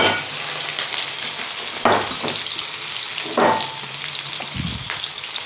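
Ravioli sizzling in melted butter in a frying pan, turned with a slotted spatula, with a few sharp clinks as the spatula meets the pan, the loudest about two seconds in. The pasta is only being tossed in the butter, not fried.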